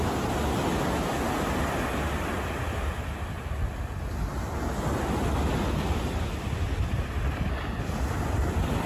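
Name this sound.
city ambience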